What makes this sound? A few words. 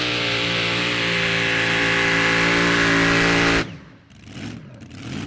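tractor engine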